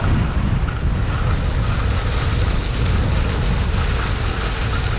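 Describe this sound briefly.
Wind buffeting a GoPro's microphone while skiing fast down a groomed cat track: a steady rumble under the hiss and scrape of skis running on packed snow.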